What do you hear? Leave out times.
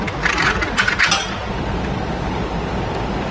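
Irregular small clicks and taps of plastic and circuit board as a grid of switch breakout boards is pressed down onto mechanical key switches seated in a plastic tray.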